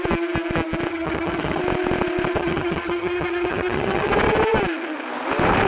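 FPV quadcopter's brushless motors and propellers whining at a steady pitch, with a dense crackle over it. Near the end the pitch swells, drops away briefly as the throttle comes off, then comes back louder as the throttle is punched again.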